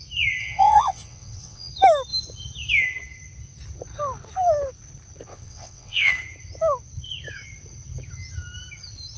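High whistled calls that fall in pitch. Three louder sweeps come about a second, three and six seconds in, with shorter, lower falling notes between them. A steady high insect drone runs underneath.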